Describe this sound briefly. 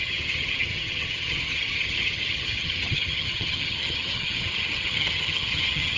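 Regner Class A Climax live-steam model locomotive running past with a log train.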